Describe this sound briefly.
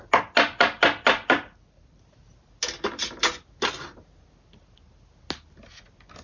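Pokémon trading cards and clear rigid plastic top loaders being handled.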